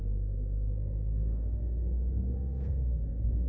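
Steady low rumble of a running vehicle.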